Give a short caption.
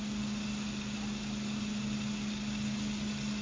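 Steady low mechanical hum, with a few faint, sharp clicks of small plastic model-kit parts being handled.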